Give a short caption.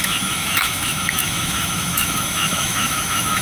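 Night chorus of frogs and insects: a steady high insect drone with a frog's short notes repeating rapidly and evenly.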